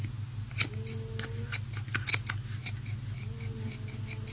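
Scissors snipping through yarn wound on a plastic pom-pom maker: about half a dozen sharp, irregularly spaced snips.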